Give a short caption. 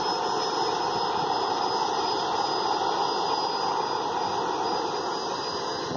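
Homemade turbocharger jet engine, built from a Schwitzer S300 truck turbocharger, running steadily.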